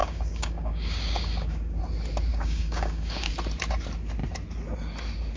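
Plastic wire-harness connectors and cables being handled and pushed into the sockets of a Juki DDL-9000C sewing machine's control board: scattered small clicks and rustling over a low, steady rumble, with a sharper click near the end as a connector latches into place.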